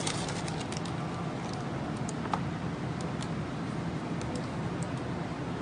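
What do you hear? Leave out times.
Plastic scoop and plastic tub being handled while scooping powder.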